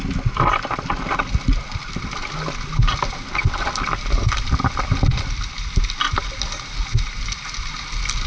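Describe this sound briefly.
Water noise on a camera in the sea: a steady scatter of faint clicks and crackles over a low rumble.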